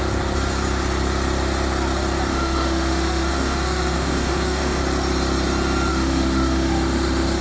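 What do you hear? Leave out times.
Norwood LumberPro HD36 portable bandsaw mill running, its engine going steadily as the blade rips through a log.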